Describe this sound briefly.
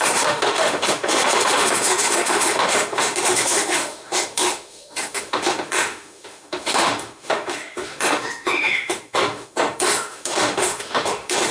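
Metal ladle scraping and stirring a thick mashed green-pea filling in a metal kadai, in quick, irregular strokes with a few short pauses, as the kachori stuffing is roasted.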